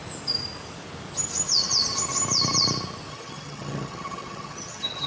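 Songbird chirping outdoors, two quick runs of short chirps that each fall in pitch, about one and a half to three seconds in. Under it is a faint steady tone, which is plausibly the door-seal leak heard through the ultrasonic leak detector's converted signal.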